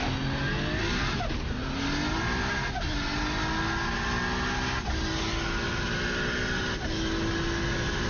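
Nissan Skyline R32 GT-R's turbocharged RB26 straight-six accelerating hard through the gears, heard from inside the cabin. The engine note climbs and then drops sharply at each upshift, four shifts in all, and runs fairly level near the end.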